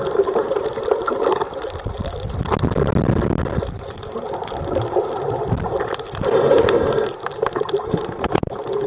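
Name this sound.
water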